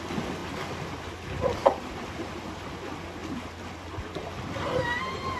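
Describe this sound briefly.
Young Asian elephants wading in a muddy pool: steady sloshing and splashing of water.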